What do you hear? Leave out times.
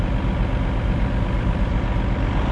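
2013 Cat 349 EL excavator's diesel engine running steadily.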